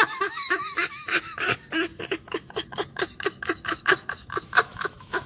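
A man laughing hard in rapid breathy pulses, about five a second, some of them voiced.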